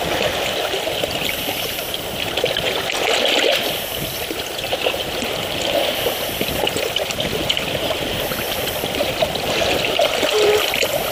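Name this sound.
sea waves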